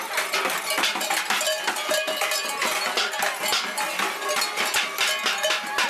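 Many metal bells clanging and jangling irregularly, struck many times a second with a ringing tail, as the wearers move and dance.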